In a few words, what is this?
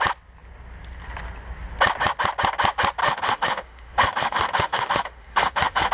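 airsoft gun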